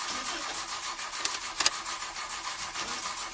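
A van's engine cranking on the starter motor in a steady, rapid churn without catching. The van won't start, which a passenger puts down to it not having been fuelled.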